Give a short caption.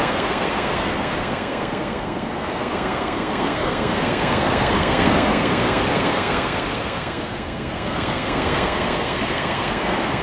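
Small ocean waves breaking on a sandy beach and washing up over the sand as foamy swash, the sound swelling and ebbing as each wave comes in and drains back.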